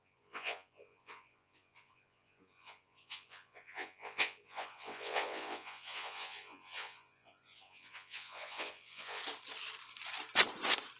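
Handling of a DVD gift set's cardboard slipcover and plastic case as the case is slid out: rustling and scraping of card and plastic with scattered taps and clicks, the sharpest about four seconds in and another near the end.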